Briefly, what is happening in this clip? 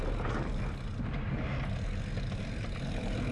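Steady wind buffeting on a bike-mounted action camera's microphone, with knobby mountain-bike tyres rolling over a dirt trail, while riding an electric mountain bike.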